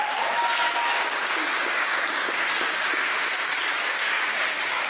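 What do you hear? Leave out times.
Audience applauding at the close of a talk.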